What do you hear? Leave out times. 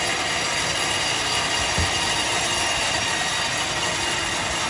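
Sawmill bandsaw running, its blade cutting lengthwise through a Johar log with a steady, high-pitched rasp.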